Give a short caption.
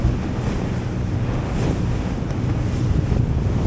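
Wind buffeting the microphone and water rushing past the hull of a fishing boat running at speed, with the steady drone of its engine underneath.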